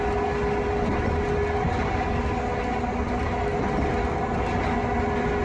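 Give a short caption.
1928 Kawasaki-built wooden tram with nose-suspended traction motors running on its line.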